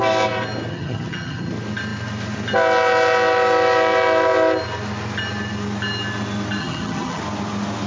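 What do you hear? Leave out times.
A CSX freight locomotive passes close by and sounds its horn.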